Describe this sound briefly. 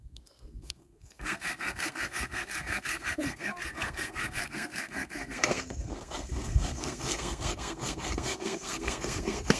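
Hand saw cutting dry wood in fast, even strokes, going on steadily.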